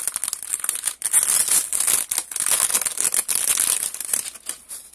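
Clear plastic packaging bag crinkling and rustling in the hands as it is opened, with many small crackles, fading out near the end.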